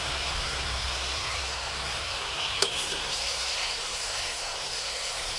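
Chopped taro stems steaming and sizzling with a little water in a hot metal wok over a wood fire, a steady hiss, with a single sharp clink of the metal spatula against the pan a little under three seconds in.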